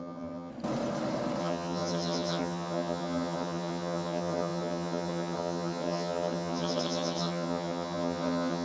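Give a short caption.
Industrial extractor fan of a potato chip factory running steadily, a droning hum over a rush of air.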